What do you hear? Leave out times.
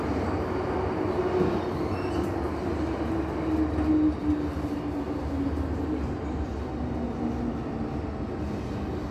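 MTR M-Train electric multiple unit running, heard inside the passenger car: steady rumble of wheels on rail with a traction-motor tone.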